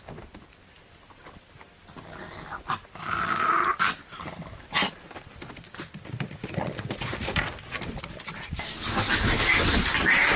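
A small flat-faced dog panting, the sound growing louder and busier near the end.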